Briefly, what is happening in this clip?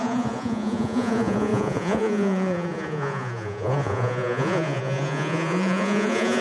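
Rally car engines revving hard, their pitch climbing and falling repeatedly as the cars brake and accelerate through hairpin bends, in three separate passes.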